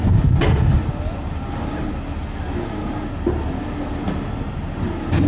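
Crane tow truck engine running steadily, a low rumble, with two short rushing bursts of noise, about half a second in and near the end.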